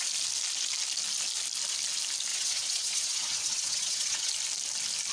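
Minced-meat kebab patties frying in shallow oil in a pan, a steady sizzle with a fine crackle throughout.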